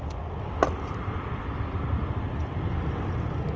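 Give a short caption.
Airbus A320-family jet airliner climbing out at takeoff thrust, a steady low rumble of engine noise that slowly grows louder.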